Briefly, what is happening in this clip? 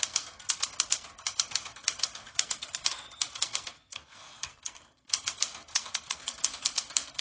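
1973 Smith-Corona Sterling manual portable typewriter: a few scattered clicks as paper is fed in.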